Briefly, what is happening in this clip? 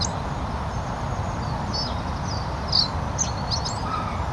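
Male common reed bunting singing.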